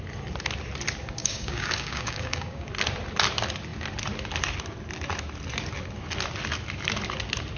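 Plastic wrapping and laminated sticker strips crinkling and rustling in the hands as they are unwrapped, with many irregular crackles and small taps.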